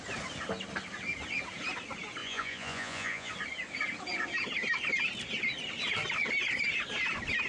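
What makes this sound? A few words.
chicken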